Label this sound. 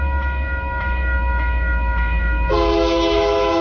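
train horn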